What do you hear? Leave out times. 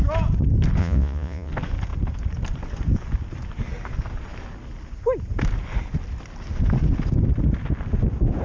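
Mountain bike ridden fast down a dirt trail, heard from a helmet camera: wind buffeting the microphone, tyres on loose dirt, and rattles and clicks from the bike over bumps.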